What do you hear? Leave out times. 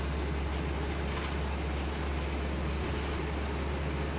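Scania N230UD double-decker bus heard from inside the upper deck.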